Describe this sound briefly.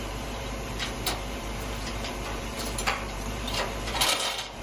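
Chain binder being cranked loose on a combine's tie-down chain.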